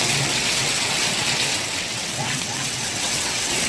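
Heavy wind-driven rain pouring down in a storm, a steady loud wash of noise.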